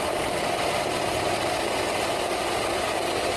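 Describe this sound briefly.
Wood lathe running steadily, a constant mid-pitched machine hum with some rattle while the workpiece spins.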